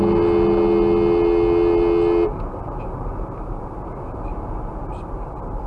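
Car horn sounding a steady two-note blast held for about three seconds, cutting off about two seconds in; after it, the steady rumble of road noise inside the moving car.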